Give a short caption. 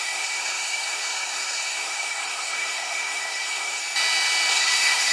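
CNC router spindle running at high speed as a small cutter mills a wooden handle blank: a steady high whine with several fixed tones.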